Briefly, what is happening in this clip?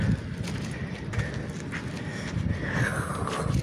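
Bicycle ridden over a sandy path: a continuous run of irregular low knocks and rattles from the bike as it rolls over bumps.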